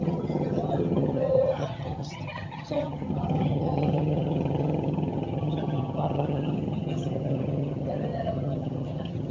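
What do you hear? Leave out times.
A motorcycle engine running steadily at idle.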